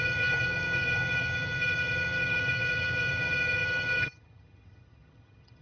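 Arduino clock's alarm buzzer sounding one continuous steady tone, then cutting off suddenly about four seconds in: the alarm has run its full minute without the snooze being used.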